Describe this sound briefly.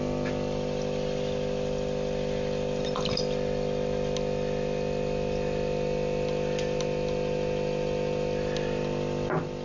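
Steady hum of a vacuum pump drawing through a side-arm filter flask, with a few light clinks of glass flasks set down on a wooden table.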